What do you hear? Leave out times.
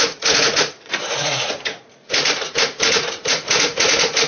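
1959 Smith-Corona Electra 12 wide-carriage portable electric typewriter being typed on: a fast run of key strikes, broken by brief pauses a few times, over a steady hum.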